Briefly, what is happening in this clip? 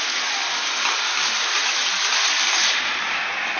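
Several battery-powered Plarail toy trains running on plastic track.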